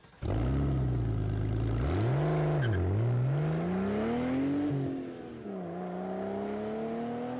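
Car engine revving: steady at first, a quick blip up and down about one and a half seconds in, then a long climb in pitch that drops back around five and a half seconds in and climbs again toward the end.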